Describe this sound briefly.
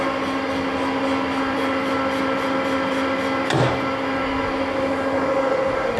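Metal lathe starting up and running steadily with a constant hum, turning a steel shaft between centres while the tool takes a very light skim off the out-of-round part.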